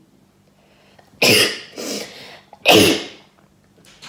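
A woman coughing hard twice, about a second and a half apart, each cough trailing off into a weaker one, set off by a covid test swab pushed up her nostril.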